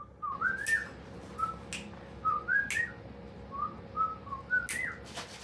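A person whistling a wandering, unhurried tune in short rising-and-falling phrases, with a few sharp clicks between them.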